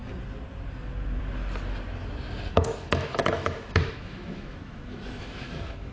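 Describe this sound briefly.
An acrylic display panel being handled on its LED base.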